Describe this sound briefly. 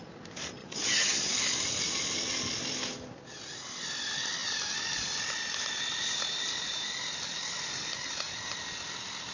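Small electric motors and plastic gears of a motorised Lego Technic tractor model whining steadily, with brief dropouts a few times.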